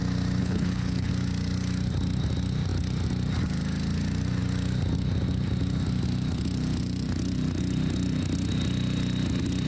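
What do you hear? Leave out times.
Engine of a six-wheeled Craftsman garden tractor running steadily under load as it climbs a snowy slope, with a continuous crackling rattle over it.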